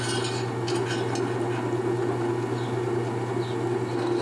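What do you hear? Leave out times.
Benchtop drill press running at a steady hum while it drills holes in 14 gauge steel plate, with sharp metallic clicks and scrapes now and then.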